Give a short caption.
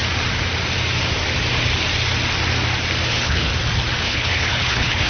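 Wind buffeting the microphone: a steady, unsettled low rumble with a hiss over it.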